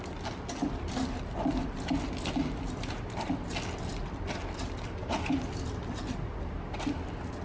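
Soaked rice being tipped and scooped by hand into a steel mixer-grinder jar: soft, irregular clicks and light taps of wet grains and fingers against the metal.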